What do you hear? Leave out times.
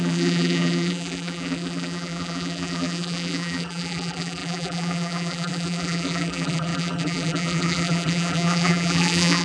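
1967 Camaro's 350 cubic-inch small-block V8 running through headers and a Flowmaster exhaust, revving as the car accelerates away.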